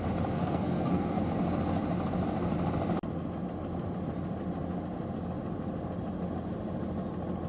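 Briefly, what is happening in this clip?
Kubota DC-105X rice combine harvester's diesel engine running steadily as the machine works.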